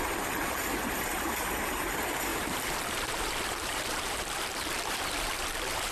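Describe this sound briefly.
Steady rush of a shallow river flowing fast.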